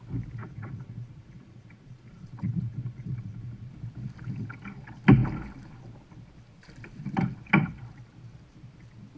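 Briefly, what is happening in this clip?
A large gar thrashing at the side of a plastic fishing kayak while hooked on rod and reel, splashing and slapping the water in irregular bursts.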